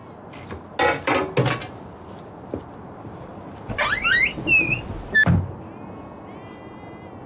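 A door rattling and its hinges creaking, then shut with a heavy thud. A sheep bleats faintly near the end.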